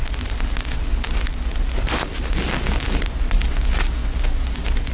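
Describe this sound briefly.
Crackling static: irregular sharp clicks and pops over a steady hiss and low hum.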